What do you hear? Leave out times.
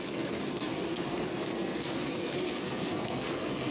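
Model steam-hauled train of empty mineral wagons rolling slowly past.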